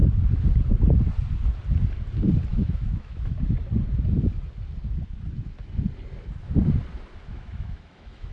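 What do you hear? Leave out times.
Wind buffeting the microphone in uneven gusts, swelling and dropping again and again.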